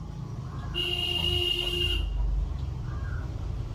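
A high, buzzer-like tone with a hiss sounds once for just over a second, starting about a second in.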